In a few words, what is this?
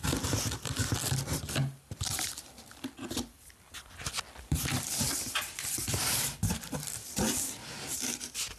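cardboard box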